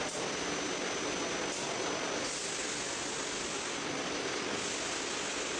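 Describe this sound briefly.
Automatic shopping-bag folding and gluing machine running.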